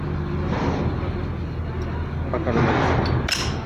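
Gearbox gears and parts being handled on the main shaft during assembly, with one sharp click near the end, over a steady low hum; a voice speaks briefly in the background.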